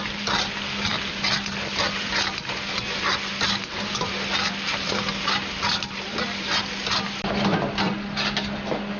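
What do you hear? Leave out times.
Meat sizzling as it fries in a karahi, a wok-like pan, and being stirred, with many sharp scrapes and clicks of the stirring tool against the pan. A steady low hum runs underneath.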